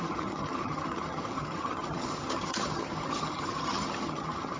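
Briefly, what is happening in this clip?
Handmade paper envelopes being handled.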